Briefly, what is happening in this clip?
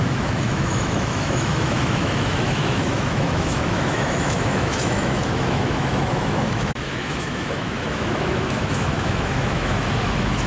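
Busy street traffic.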